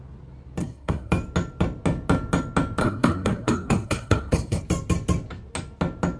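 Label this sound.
hammer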